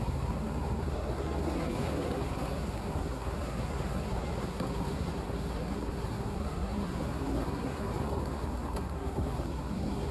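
Mercedes-Benz diesel engine of a Freightliner M2 tow truck idling steadily, with two faint clicks about four and a half and nine and a half seconds in.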